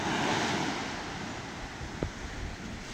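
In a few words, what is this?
ocean waves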